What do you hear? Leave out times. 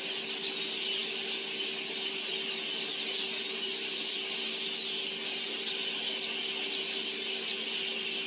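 A large flock of red-billed queleas chattering without a break, a dense high twittering, over a steady low hum.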